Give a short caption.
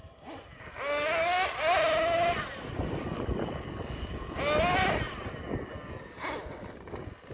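Thunder Tiger Sledge Hammer S50 RC monster truck's small nitro engine revving in bursts.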